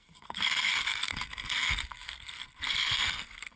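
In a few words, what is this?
drone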